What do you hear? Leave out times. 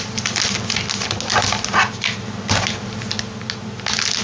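Cardboard packaging and plastic-bagged cables being handled while a box is unpacked: irregular rustling and crinkling with small knocks.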